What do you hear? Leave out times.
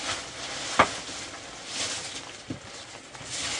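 Short straw hand broom sweeping dry leaves and debris across a dirt floor in repeated scratchy swishes.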